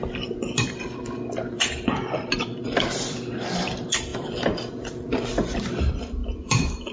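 Metal spoon clinking against a glass bowl of soup, with sipping and chewing between spoonfuls. Several sharp clinks are scattered through it, over a low hum.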